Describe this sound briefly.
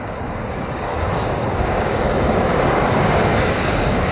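Airbus A400M's four TP400 turboprop engines as the aircraft flies low past on its landing approach.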